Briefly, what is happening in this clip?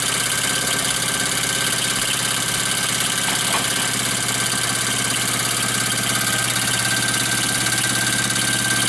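Small model traction engine running steadily: a constant hiss over a low mechanical hum, with a thin high steady tone throughout.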